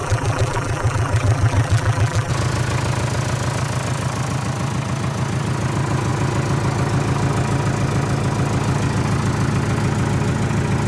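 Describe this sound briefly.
Mitsubishi Canter truck engine idling with a steady, even low rumble.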